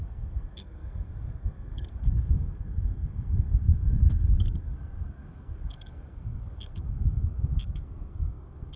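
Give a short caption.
Wind buffeting the microphone in uneven gusts of low rumble, under the faint steady whine of the Boeing 757's jet engines on final approach, slowly dropping in pitch.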